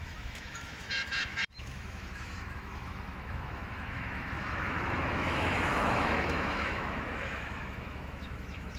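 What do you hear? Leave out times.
Roadside traffic noise with a low steady rumble.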